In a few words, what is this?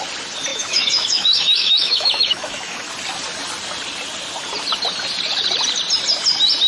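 songbird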